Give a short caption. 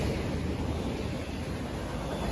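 Freight train of autorack cars rolling past close by: a steady rumble of steel wheels on the rails.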